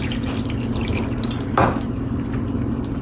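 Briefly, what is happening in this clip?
Water poured from a cup into a hot frying pan of sautéed spinach and onions.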